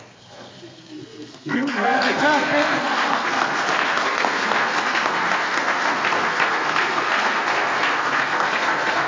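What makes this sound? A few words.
applause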